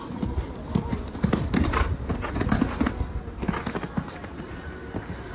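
Hoofbeats of a horse cantering on a sand arena, a run of muffled knocks that grows loudest about one and a half to two and a half seconds in as the horse passes close, then fades.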